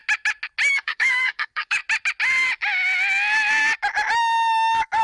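A man imitating a chicken with his voice: a fast run of clucks, about six a second, then longer cackling calls, ending in two drawn-out rooster crows, the last one falling in pitch.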